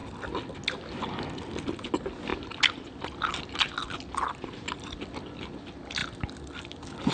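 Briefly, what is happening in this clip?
A person biting and chewing sauce-coated fried chicken, with irregular wet smacks and sharp clicks of the mouth and food.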